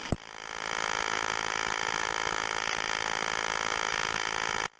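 Steady buzzing hum on a telephone line, starting just after a click and cutting off abruptly near the end, at a dropped or disconnecting 911 call.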